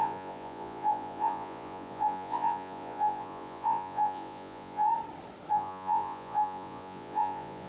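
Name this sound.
bird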